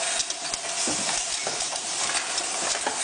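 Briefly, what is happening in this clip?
Toy ring cap filling machine running.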